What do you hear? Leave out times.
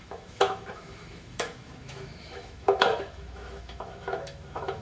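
Irregular metallic clinks and clicks of a hand tool working at the petcock and fuel-line fittings on a steel motorcycle fuel tank.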